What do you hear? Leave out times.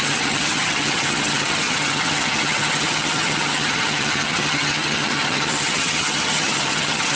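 Band sawmill running steadily, its blade sawing lengthwise through a large teak log. The machine noise holds loud and even, with no pauses.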